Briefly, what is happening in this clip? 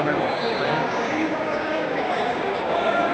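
Echoing sports-hall ambience during a handball game: spectators and players talking, with occasional thuds of a handball bouncing on the wooden court.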